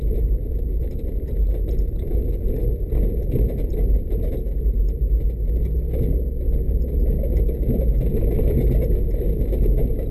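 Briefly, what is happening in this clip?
Mercedes G500 driving slowly along a rutted dirt track: its V8 runs with a steady low rumble, with the tyres and body working over the rough ground.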